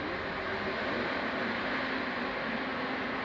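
Misting cooling fan running: a loud, steady rush of blown air and water spray from the fan and its spiral nozzle ring, over a faint low motor hum.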